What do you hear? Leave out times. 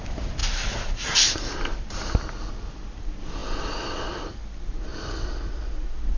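A person breathing audibly close to the microphone: a series of soft breaths in and out, about five in all.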